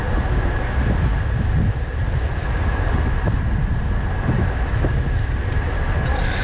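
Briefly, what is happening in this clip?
Wind rushing over the microphone and city traffic noise heard from a moving bicycle, with a thin steady high tone throughout.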